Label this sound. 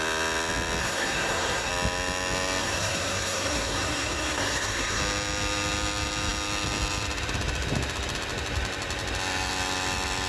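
motorized bicycle engine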